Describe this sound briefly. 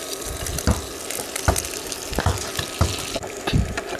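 Hot oil sizzling in a frying pan of red snapper, with a dozen or so sharp clicks of a metal spatula against the pan and plate as the fried fish is lifted out.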